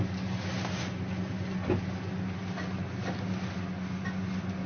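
A steady low hum, like a running motor or appliance, with a few light clicks and one sharper knock about two seconds in.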